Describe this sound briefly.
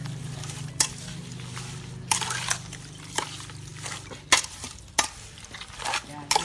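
A metal ladle scrapes and knocks against the side of a large aluminium pot as raw chopped chicken and fresh herbs are stirred and mixed together.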